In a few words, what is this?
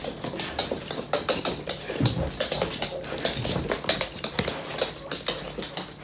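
dog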